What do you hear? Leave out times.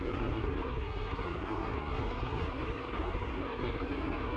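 Steady rush and low rumble of wind on the microphone of a camera riding on a road bike at high speed.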